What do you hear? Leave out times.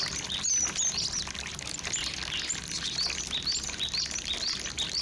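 Cinereous tits (gelatik batu) calling in quick series of high chirps over the steady rush of flowing water.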